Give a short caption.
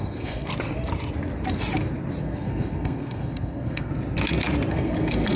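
A small screwdriver works out the screw of a green plastic wheel in a toy tape recorder's plastic casing, with light ticks.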